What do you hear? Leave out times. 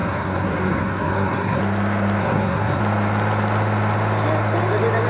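Blue Ford farm tractor's diesel engine working hard under full load on a hill pull.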